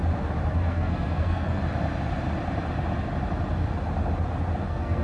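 Shantui DH17C2 bulldozer's diesel engine running steadily as it pushes dirt with its blade. The sound cuts out for an instant near the end.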